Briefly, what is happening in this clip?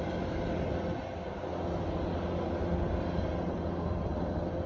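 Kubota DC-105X combine harvester running under load while cutting rice.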